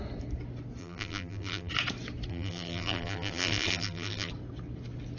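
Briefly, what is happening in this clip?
Hands handling the wiring, plug connectors and battery on a 1/18-scale RC truck chassis. Light clicks and rustles of plastic and wire.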